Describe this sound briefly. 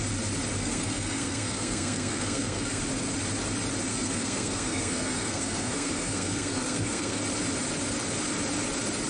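MiG-31BM interceptor's twin D-30F6 jet engines and rushing air, heard from inside the cockpit during takeoff and climb: a loud, steady roar.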